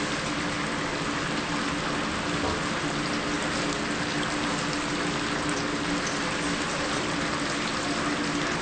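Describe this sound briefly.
Chicken pieces deep-frying in large woks of oil: a steady sizzling hiss with a steady low hum beneath it. A few metal clinks from tongs and a wire strainer.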